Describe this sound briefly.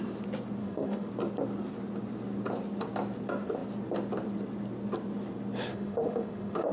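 Hand screwdriver driving wing hold-down bolts through the wing into threaded blocks for the first time, a stiff fit.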